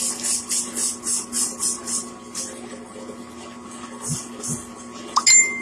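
Lapidary bull wheel's motor running with a steady low hum, under a quick run of scratchy rubbing strokes, about three a second, in the first half. Later come two soft thumps and a sharp click near the end.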